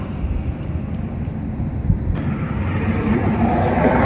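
Road traffic going by: a steady rumbling hiss with no distinct strikes, growing slowly louder over the last second or two.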